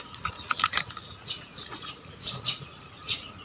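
Small sharp clicks and taps of metal reel parts as a spinning reel is handled and its handle fitted, mostly in the first second, with scattered bird chirps in the background.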